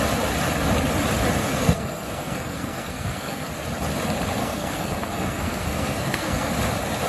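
Hot mud pool boiling and steaming, a steady rushing, churning noise that drops a little about two seconds in.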